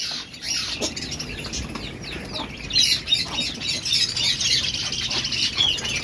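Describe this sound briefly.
A flock of budgerigars chattering and warbling steadily.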